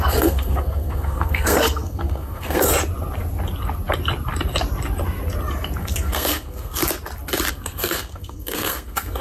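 Close-up eating sounds: wet chewing and smacking of curry-soaked chicken skin and rice, with crisp crunching bites of a whole raw red onion in the later part.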